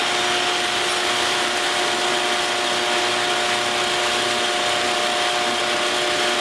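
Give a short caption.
1985 Shopsmith's motor switching on and spinning up to a steady hum, driving the jointer cutterhead.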